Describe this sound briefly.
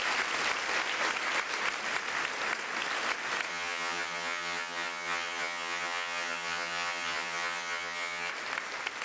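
Audience applauding.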